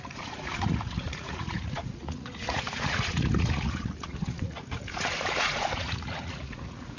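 Footsteps squelching and splashing in shallow muddy water, an irregular series of wet steps and splashes.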